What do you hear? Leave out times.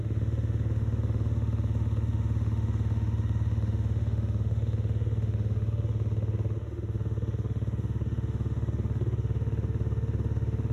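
2020 Honda CB300R's single-cylinder fuel-injected engine idling steadily just after a cold start at about −20 °C, with a few brief small dips in level.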